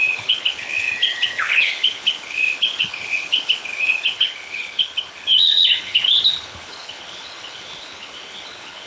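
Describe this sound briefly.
Male narcissus flycatcher singing.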